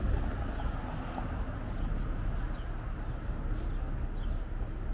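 Downtown street ambience: a steady rumble of city traffic, with a few short high chirps scattered through it.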